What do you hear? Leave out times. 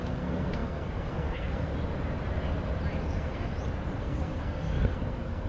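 Steady low outdoor background rumble.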